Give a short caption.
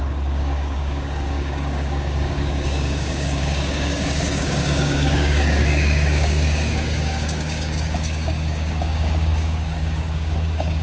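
Narrow-gauge diesel locomotives, a Baguley double-header, hauling a passenger train past: a steady engine drone under load.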